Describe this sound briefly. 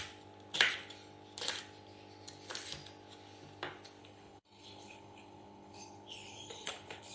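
Kitchen knife chopping red chilies on a wooden cutting board.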